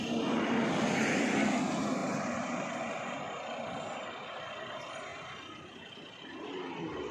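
Vehicle engine and road noise: an even rushing drone that swells loudest over the first couple of seconds, then slowly fades and rises a little again near the end.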